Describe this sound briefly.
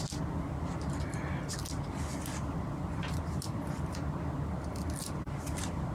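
Hands handling cardstock and small pieces on a craft mat: scattered light clicks and taps, about a dozen, over a steady low hum.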